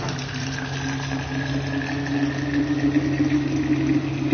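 Arabic coffee poured in a steady stream from a steel saucepan into a vacuum flask. The pitch rises slowly as the flask fills.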